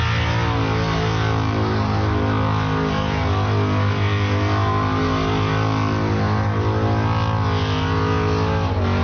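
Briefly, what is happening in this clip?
Car engine held high in the revs through a burnout, with tyre noise under it. The engine note stays steady.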